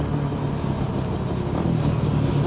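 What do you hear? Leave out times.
Motorcycle engine running under way.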